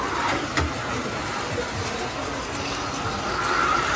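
Steady hissing and sizzling of steam from a hot iron shrimp-cracker press clamped shut on the batter and shrimp, growing a little louder near the end, with a light knock about a second in.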